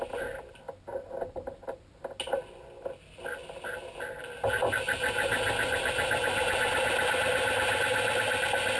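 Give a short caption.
Handheld electric sheet-metal shears cutting aluminum sheet.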